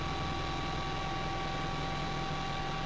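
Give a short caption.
Loud, steady engine noise heard inside the cabin of a small aircraft in low flight: an even rumble with a constant high whine on top, unchanging throughout.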